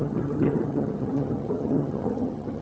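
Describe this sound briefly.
Thunder rolling after a lightning strike.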